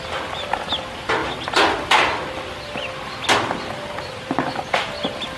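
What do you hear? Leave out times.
A group of yellow ducklings peeping, with scattered short knocks and taps as they jostle in a plastic basin.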